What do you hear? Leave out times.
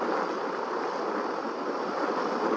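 Airplane engines running steadily and loudly.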